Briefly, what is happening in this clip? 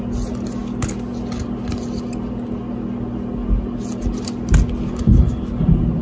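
Plastic trading-card holders being handled and shuffled.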